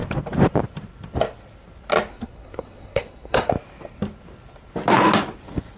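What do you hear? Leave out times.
Close handling noise.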